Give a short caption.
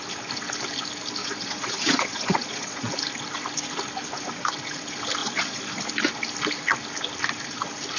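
A group of raccoons feeding from a bowl on a wooden fence shelf: faint, scattered small clicks, crunches and scrapes of eating and of claws shifting on the wood, with a few sharper clicks.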